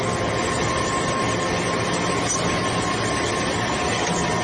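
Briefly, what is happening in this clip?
Hydraulic briquetting press's power unit running, a steady machine hum from the pump and motor with a few faint held tones.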